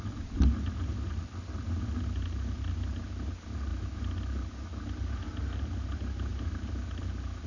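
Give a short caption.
A steady low rumble.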